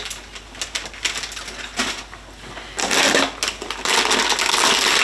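Plastic snack packaging crinkling and rustling as it is handled, with a few light clicks and rustles at first, then a longer, louder stretch of crinkling from about three seconds in as a foil-lined chip bag is picked up.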